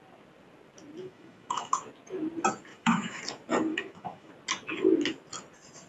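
Eating sounds: a steel spoon clinking and scraping on a stainless steel plate, with chewing of pasta. After a quiet start, a run of short sharp clicks begins about two seconds in.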